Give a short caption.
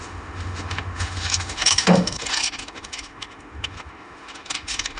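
Irregular handling clatter: clicks, knocks and metallic clinks as a metal-framed folding camp chair is pulled from a truck bed and opened.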